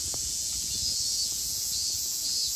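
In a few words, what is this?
crow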